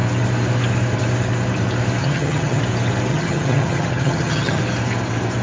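Steady water running and splashing in a saltwater aquarium sump, with a constant low hum from the pump equipment.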